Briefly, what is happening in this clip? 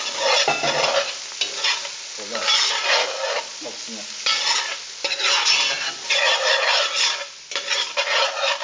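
Spoon stirring and scraping rice and lobster pieces around a pan as they fry in butter, in quick uneven strokes over a steady sizzle.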